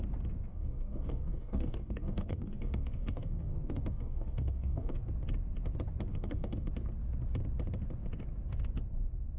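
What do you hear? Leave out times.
Car driving on city streets, heard from inside the cabin.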